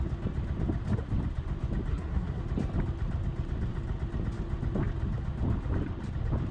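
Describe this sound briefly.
Small fishing boat's engine running steadily under way, with water rushing past the hull.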